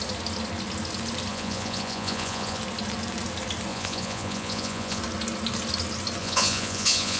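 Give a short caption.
Sliced shallots and garlic sizzling in hot oil in a wok.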